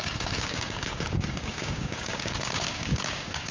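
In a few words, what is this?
paintball gun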